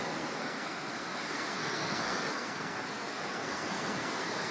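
Lake Michigan waves breaking along a sandy shore: a steady wash of surf.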